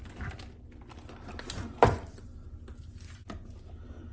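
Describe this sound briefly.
Small clicks and rattles of a screwdriver and mounting hardware as shock absorbers are screwed onto an RC truck's chassis. A single dull thump.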